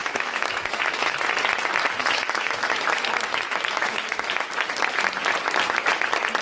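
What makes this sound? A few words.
applause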